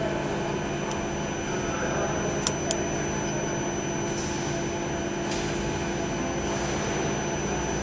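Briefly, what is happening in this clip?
Steady hum of a CNC machine standing powered up, several constant tones over a noisy bed.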